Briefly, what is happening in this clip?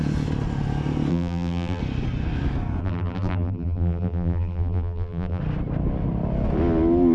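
Motocross dirt bike engine being ridden hard around a dirt track, its revs climbing and dropping repeatedly through throttle and gear changes.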